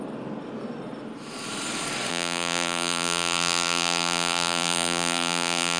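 Mi-8-type transport helicopter running on the ground: a steady rotor and turbine noise with a thin high whine, which gets much louder about one and a half seconds in.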